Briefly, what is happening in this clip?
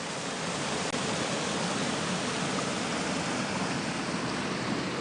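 Rushing water of a millstream, pouring down the wooden flume that feeds a small water mill.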